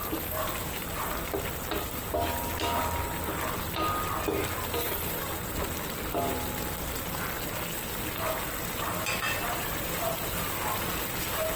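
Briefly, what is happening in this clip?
Bamboo shoots cooking in broth in an aluminium wok, a steady faint sizzle, with a metal spatula scraping and knocking against the wok as it is stirred, the knocks coming in irregular runs.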